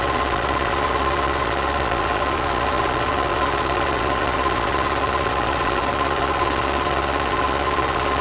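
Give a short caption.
Super 8 film projector running: a steady mechanical hum with a constant tone, unchanging throughout.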